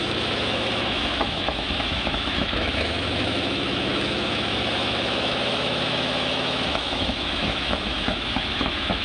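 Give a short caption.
Continental R975 C1 nine-cylinder radial engine running on a test stand, its pitch rising and falling several times as it is throttled up and back down.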